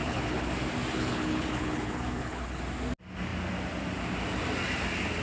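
Road traffic noise from buses on a highway, with a steady low engine hum under the rush of tyres and wind. The sound drops out for an instant about three seconds in, then resumes with a slightly different hum.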